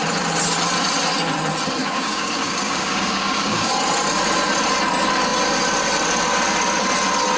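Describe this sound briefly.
Farm tractor's diesel engine running steadily under load as it pulls a rear blade through wet soil.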